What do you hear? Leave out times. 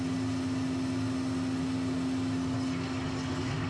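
Motorised drain-cleaning machine running steadily as its cable works inside a blocked drain pipe, a constant motor drone with one low steady hum.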